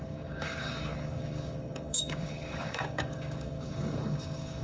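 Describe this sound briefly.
Coordinate measuring machine running an automatic inspection program.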